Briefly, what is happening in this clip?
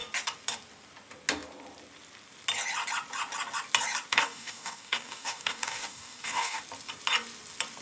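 Coarsely pounded chillies and garlic sizzling in hot oil in a wok while a spatula stirs and scrapes them, with frequent clicks against the pan: the aromatics are being fried until fragrant.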